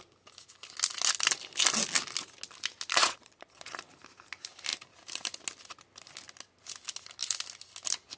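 Foil wrapper of an Upper Deck hockey card pack crinkling as it is handled and torn open, loudest in a run of crackles over the first few seconds, then lighter scattered crinkling as the cards are pulled out.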